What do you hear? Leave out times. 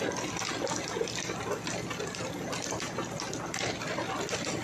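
Rain falling steadily: a faint hiss with many sharp little ticks of drops striking close by.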